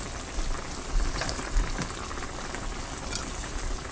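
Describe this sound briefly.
Pan of tilapia paksiw (fish and vegetables stewing in a vinegar broth) simmering on the stove, a faint steady bubbling, with a few sharp clicks.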